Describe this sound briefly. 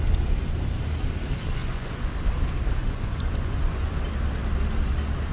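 Steady wind noise on an outdoor microphone, with a low rumbling drone underneath and a few faint ticks.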